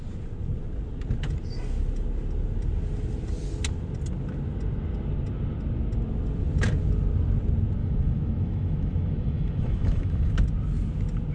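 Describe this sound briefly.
Cabin noise of a Mercedes-Benz car driving slowly on a city street: a steady low rumble of engine and tyres, with a few faint, irregular clicks.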